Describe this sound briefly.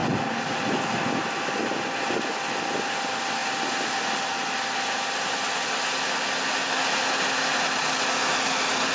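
John Deere C670i combine harvester running steadily as it cuts wheat, a continuous mechanical drone with a few steady tones.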